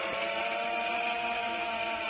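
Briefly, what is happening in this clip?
Chimera 7 long-range FPV quadcopter's brushless motors and propellers whining, picked up on board by the drone's own camera unit. The pitch slides down and back up a few times.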